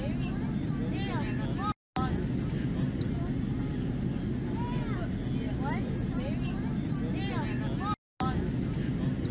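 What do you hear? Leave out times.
Steady low drone of an airplane cabin in flight.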